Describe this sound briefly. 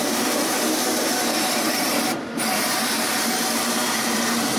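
Roland CJ-500 wide-format inkjet printer running a print job.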